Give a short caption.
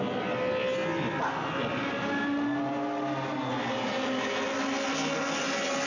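Formula racing car engine running at high revs as the single-seater passes along the straight, its pitch sliding down as it goes away.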